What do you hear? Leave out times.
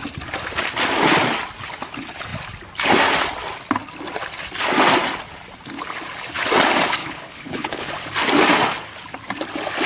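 Muddy ditch water being bailed with a plastic basin.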